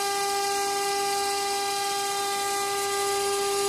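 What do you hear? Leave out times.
CNC router spindle running at a steady high pitch while its V-bit carves grooves into a wooden door panel.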